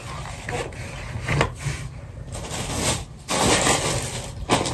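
Soft rustling and scraping of paper cards and packaging being handled, with a louder stretch of rustling for about a second past the middle.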